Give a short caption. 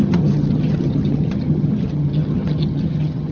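Wind buffeting the camera microphone.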